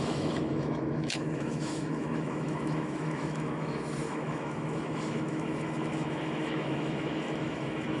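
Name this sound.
engine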